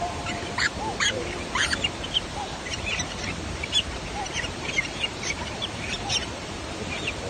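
A nest of cormorant chicks calling: many short, high-pitched squeaky calls, scattered irregularly and overlapping.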